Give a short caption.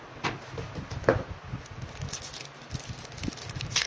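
Hands rummaging through shredded-paper packing in a cardboard box and handling small plastic-wrapped items. Irregular rustling and crinkling with scattered sharp taps and clicks.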